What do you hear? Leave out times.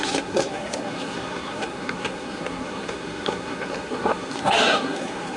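A person eating close to the microphone: soft chewing and mouth clicks.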